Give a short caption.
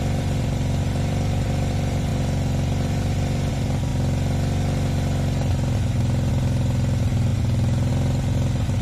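2007 Harley-Davidson Softail Custom's Twin Cam 96 V-twin idling steadily while Seafoam is drawn into the intake through a vacuum-line hose.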